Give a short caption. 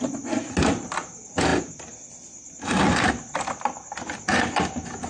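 Plastic case of a portable FM radio being handled and pried apart by hand with a tool: irregular clicks, knocks and scrapes.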